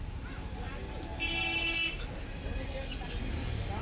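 A vehicle horn honks once, for under a second, about one and a half seconds in, over the steady rumble of road traffic.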